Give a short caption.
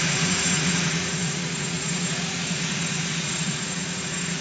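Marine One, a VH-3D Sea King helicopter, running on the ground: its turbines make a steady whine and rush with a thin high tone held throughout.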